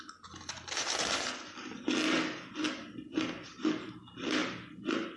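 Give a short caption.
Crushed ice being bitten and chewed close to the microphone.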